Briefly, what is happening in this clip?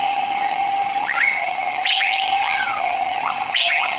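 Birds chirping and calling.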